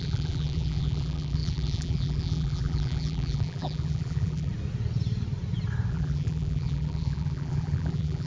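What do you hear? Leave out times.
A steady low rumble.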